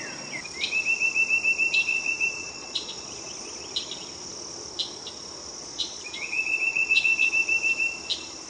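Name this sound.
insects and bird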